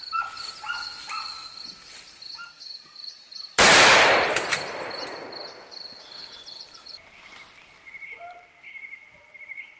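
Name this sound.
gunshot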